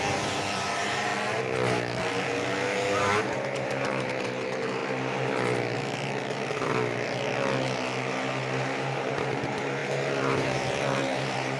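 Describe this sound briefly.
Motorcycle engines running hard as the bikes circle the vertical wooden wall of a Wall of Death.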